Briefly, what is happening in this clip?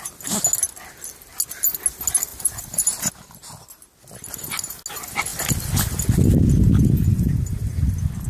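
Small dogs scrabbling and digging in loose sand, heard as scattered scratchy clicks and scuffs.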